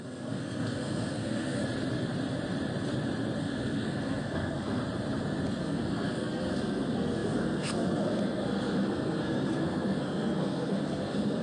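Steady low rumble of a vehicle in motion, heard from inside. It fades in at the start and drops away about a second before the end.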